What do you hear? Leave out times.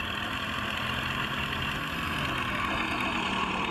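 Engine and propeller of a radio-controlled scale model biplane running steadily.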